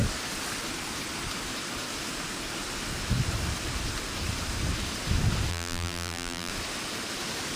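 Wind on the microphone: a steady, even hiss with a few low buffets, a strong one right at the start and weaker ones about three and a half and five and a half seconds in.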